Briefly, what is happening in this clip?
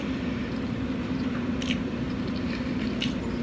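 Close-up chewing of a mouthful of rice and peas, soft and moist.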